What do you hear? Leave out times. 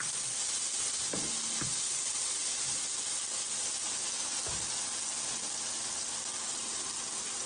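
Chopped garlic and green pepper sizzling in hot oil in a wok as they are stirred, with occasional sharp clicks against the pan.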